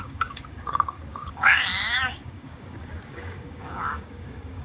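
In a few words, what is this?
cat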